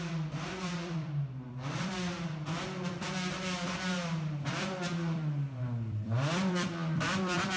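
Car engine revved hard and held high, its pitch sagging and climbing back several times, with one deeper drop and quick climb about six seconds in. Sharp crackles run through it, thickest near the end, inside a concrete multi-storey car park.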